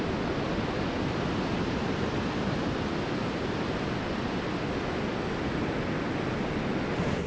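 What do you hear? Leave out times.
Heavy hurricane-swell surf breaking, a steady loud rush of water noise. The sound changes abruptly a few times where clips are cut together.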